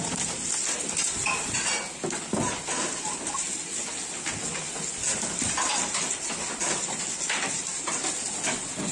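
Garut ram eating dried jackfruit leaves close up: irregular crunching and chewing as the dry leaves crackle and rustle.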